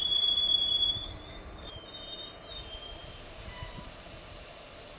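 Passenger train's steel wheels squealing against the rails as the coach rolls slowly out along the platform. The high-pitched squeal fades and stops about two and a half seconds in, leaving a low running rumble.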